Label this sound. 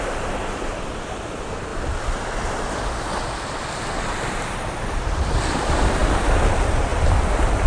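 waves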